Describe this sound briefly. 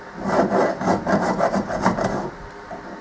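Hand file rasping across a rough metal casting, the lathe foot, in runs of quick strokes.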